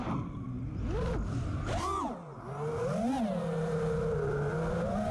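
Brushless motors and propellers of a 6S five-inch FPV freestyle quadcopter, heard from its onboard camera, whining in a pitch that rises and falls with the throttle. There are two short throttle chops, about half a second in and about two and a half seconds in, each followed by a sharp climbing punch. The rest is a steadier whine with small blips.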